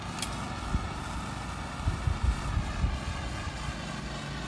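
Hand-held propane torch flame hissing steadily as it heats the end of black polyethylene well pipe to soften it for fitting the pitless adapter, starting with a click about half a second in.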